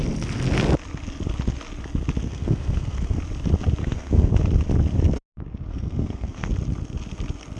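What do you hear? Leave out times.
Wind rushing over the microphone of a bike-mounted camera, with the mountain bike's tyres rolling over a dry dirt and gravel path and frequent small rattles and knocks from the bike.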